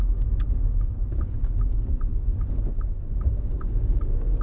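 Inside a car's cabin: steady low engine and road rumble while driving slowly on a wet road, with a light regular ticking about two or three times a second.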